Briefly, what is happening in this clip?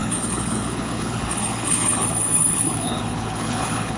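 Hitachi Zaxis 130 amphibious excavator's four-cylinder diesel engine running steadily while the machine digs, with short thin high-pitched squeals now and then.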